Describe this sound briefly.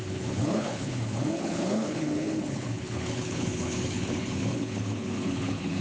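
Engines of vintage race cars running and being revved as the cars drive slowly past one after another; the engine pitch rises and falls repeatedly with the throttle.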